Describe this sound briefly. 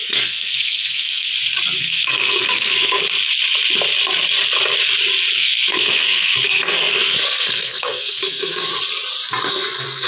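Mutton pieces frying in oil with browned onions in an aluminium pot, sizzling steadily, while a slotted metal spatula stirs and scrapes the pot to mix in ground coriander.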